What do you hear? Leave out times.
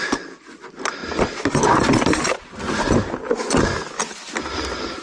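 Hard plastic compression tester case being handled: irregular clicks, knocks and rattles of the case and the metal fittings loose inside it.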